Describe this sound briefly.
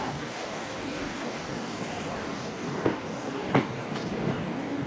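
Electric commuter train moving past close by along a platform: a steady rumble of wheels on rail.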